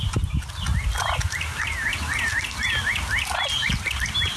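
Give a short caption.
A flock of wild turkeys calling.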